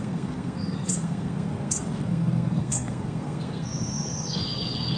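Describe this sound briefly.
Birds chirping and singing: short, sharp high whistles and chirps.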